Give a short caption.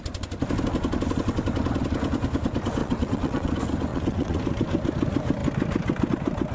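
Small stationary engines running steadily with a rapid, even beat, powering a concrete mixer and a concrete lift winch.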